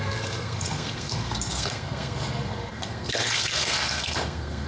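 Liquid poured from a plastic jug into a metal cooking pot that already holds liquid, splashing steadily, with a heavier, louder gush about three seconds in that lasts about a second.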